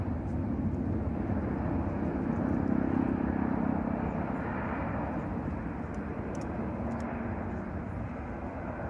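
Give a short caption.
Boeing 737 airliner's jet engines running at high power as it starts its takeoff roll and moves away down the runway.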